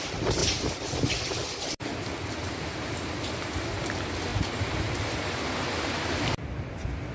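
Steady hiss of heavy storm rain, with gusts of wind buffeting the microphone in the first two seconds. The sound cuts off abruptly about two seconds in and again near the end, each time coming back at a different level, the second time quieter and duller.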